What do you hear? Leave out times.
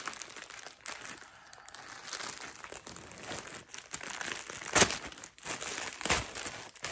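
Paper wrapping crinkling and rustling as a handbag is pulled out of its shipping packaging by hand.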